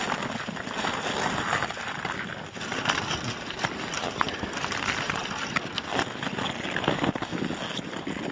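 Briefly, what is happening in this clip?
Cows moving about in packed snow and drinking at an ice hole: a steady dense crunching and crackling of hooves and bodies in the snow.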